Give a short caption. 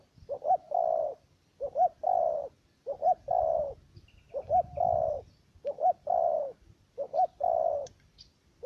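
Spotted dove cooing close by.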